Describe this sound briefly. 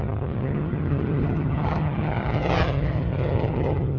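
F/A-18 fighter jet's engines roaring as it flies a low display pass, the sound sweeping up and down in pitch as the jet moves across and around.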